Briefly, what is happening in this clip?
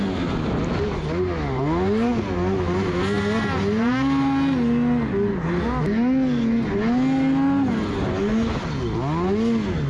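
Ski-Doo snowmobile's two-stroke engine revving up and down continuously under throttle while riding through deep powder.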